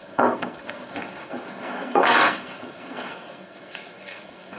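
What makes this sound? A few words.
wire cutters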